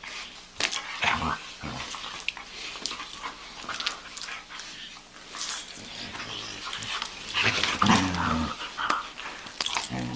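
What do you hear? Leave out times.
A Doberman and a Belgian Malinois play-fighting.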